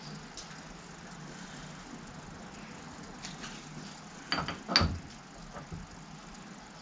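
Hand tool clinking against the metal of a Fordson Major's cylinder head and rocker gear: two sharp metal clinks with a brief ring a little past halfway, over a faint steady background.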